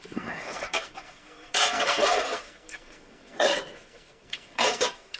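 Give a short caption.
Stainless steel plates and bowls clinking and scraping as people eat rice by hand, with small clicks throughout and several louder clatters spread across the stretch.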